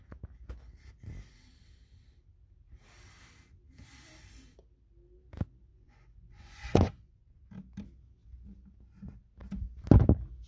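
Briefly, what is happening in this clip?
Handling noise: scattered small knocks and clicks with soft rustling as the phone is moved about and objects are handled on a wooden desk.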